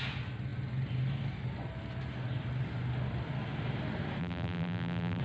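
Steady low mechanical hum with a continuous rushing noise over it, growing a little louder toward the end.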